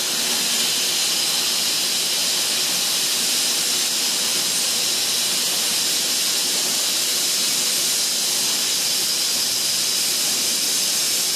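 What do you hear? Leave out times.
Steady, loud machine noise filling a factory hall: a constant high hiss over a rumble, with no change or break.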